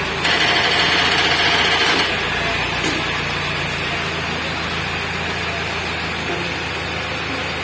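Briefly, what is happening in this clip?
Heavy vehicle engine running steadily with a low hum.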